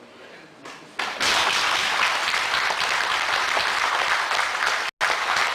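Audience applauding in a hall, breaking out suddenly about a second in and continuing loud and steady. A split-second dropout in the recording cuts it briefly near the end.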